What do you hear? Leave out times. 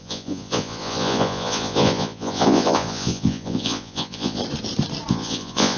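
A small knife slicing through packing tape along the seams of a large cardboard box, in short, irregular scraping and ripping strokes.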